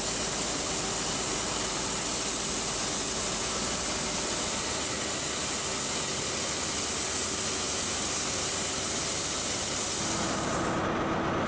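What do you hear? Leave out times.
BR Britannia-class Pacific steam locomotive No. 70013 Oliver Cromwell standing at the platform, hissing steam steadily.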